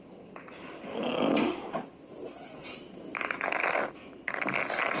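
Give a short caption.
Pool balls rattling and knocking together as they are gathered and packed into the rack on the table, in several short bursts.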